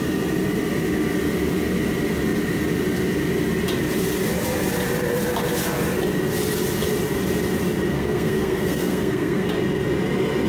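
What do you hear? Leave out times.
Commercial wok burner flame running with a loud, steady rushing noise under the wok, with a thin steady whine above it. A few light metal clinks.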